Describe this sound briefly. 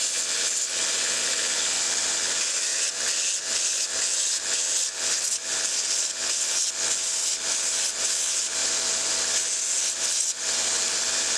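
Bandsaw running steadily, sawing through a plastic screwdriver handle.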